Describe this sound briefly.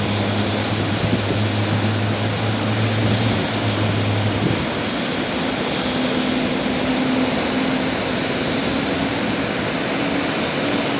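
Airbus A350-900's Rolls-Royce Trent XWB turbofan engines running at low taxi thrust, a steady jet whine and rush.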